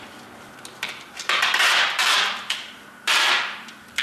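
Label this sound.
adhesive tape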